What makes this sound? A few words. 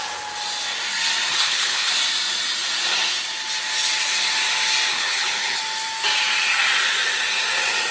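vacuum cleaner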